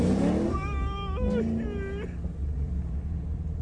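Car engine rising in pitch as it accelerates hard, over a steady deep drone heard inside the cabin. A man lets out two high-pitched frightened wails, about a second in and again around two seconds.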